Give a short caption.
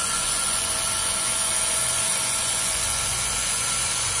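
Loud, steady jet turbine whine with several steady high tones.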